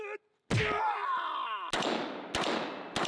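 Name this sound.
rifle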